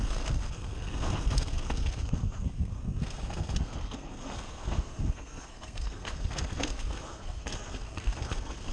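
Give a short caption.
Mountain bike ridden fast down a rough downhill trail: tyres rolling over dirt, roots and rocks under a steady low rumble, with many sharp knocks and rattles from the bike as it hits bumps.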